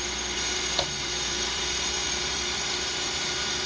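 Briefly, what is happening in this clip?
Metal lathe running under power while its cutting tool takes a steady turning cut on a large round metal part held in the chuck.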